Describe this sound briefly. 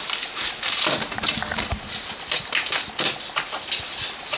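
A prairie dog tugging and gnawing at a crinkly grey plastic strip stuck in the mouth of a plastic pipe.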